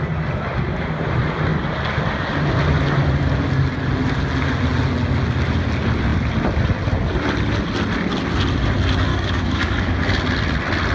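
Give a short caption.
A large formation of vintage piston-engined propeller aircraft flying past.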